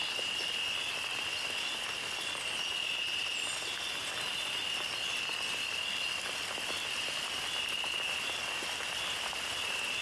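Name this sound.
ambient chirring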